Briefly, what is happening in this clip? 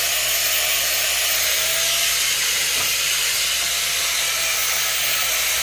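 Steady, loud machine noise: a motor running with a hiss and a faint wavering whine over a low hum.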